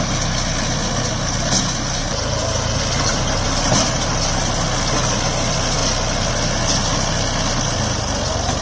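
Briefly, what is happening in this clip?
Deutz-Fahr Agromaxx 4050E tractor's diesel engine running steadily under load as it pulls and powers a round straw baler.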